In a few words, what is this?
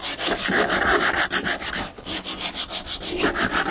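sandpaper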